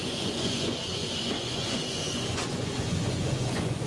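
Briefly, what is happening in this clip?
Slacker pipe hissing as it sprays water over the coal in the tender of a GWR Hall class steam locomotive, over the running clatter and steam noise of the moving engine's footplate.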